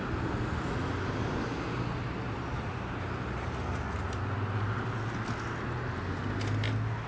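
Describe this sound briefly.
Road traffic: cars and trucks passing on a busy road, with a low engine hum that swells and fades as vehicles go by.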